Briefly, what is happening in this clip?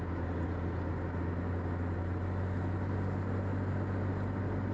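Mercedes-Benz W124 on the move.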